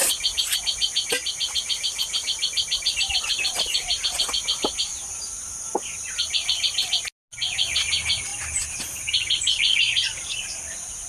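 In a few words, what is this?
coconut husking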